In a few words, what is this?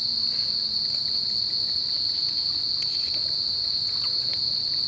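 insects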